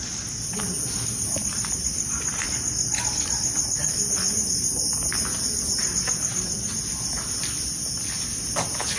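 Crickets trilling steadily at a high pitch, a second, higher trill joining about half a second in, with scattered faint footsteps and clicks.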